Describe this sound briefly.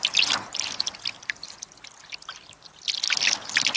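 Juvenile bluebird bathing in a shallow bird bath: three bouts of faint splashing as it dips and flutters its wings in the water, with light drips and trickling from a small solar fountain between them.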